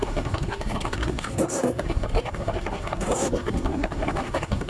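Close-miked mukbang chewing of chewy tteokbokki rice cakes coated in thick spicy sauce: a steady stream of rapid wet mouth clicks and smacks, with a few louder wet smacks about two and three and a half seconds in.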